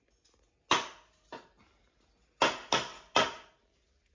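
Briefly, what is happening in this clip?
A steel hammer striking a bent metal transmission dipstick clamped in a bench vise to straighten it.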